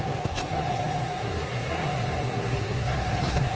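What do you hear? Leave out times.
Ford E150 van's engine idling steadily.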